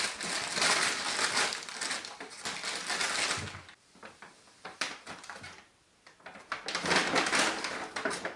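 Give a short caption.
Paper grocery bag rustling and crinkling as groceries are handled and taken out of it, in irregular bursts with quiet gaps between.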